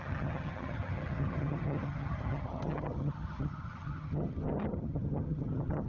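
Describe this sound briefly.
Wind buffeting the phone microphone, a heavy, uneven low rumble.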